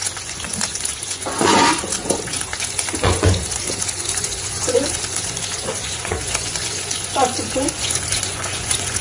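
Green chillies and curry leaves sizzling in hot oil in a nonstick kadai, with mustard seeds and cumin, for a tempering (tadka). Fine crackling runs steadily, with one sudden louder burst about one and a half seconds in and a smaller one a second and a half later.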